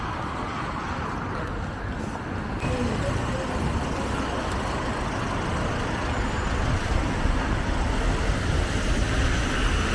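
Steady city street traffic noise: a continuous hiss over a low rumble, growing louder near the end.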